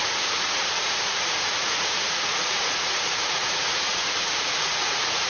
觀音瀑布, 埔里鎮 Nantou County - waterfall
waterfalls
Zoom H2n MS+ XY
13 December 2016, ~14:00